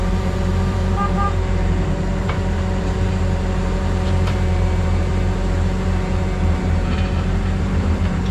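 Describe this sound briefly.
Heavy diesel engines of the mobile cranes running steadily, with a deep even drone.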